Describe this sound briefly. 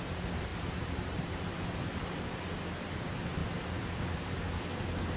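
Steady loud hiss like rushing air, with a low electrical hum under it, slowly growing louder; no tool sound stands out.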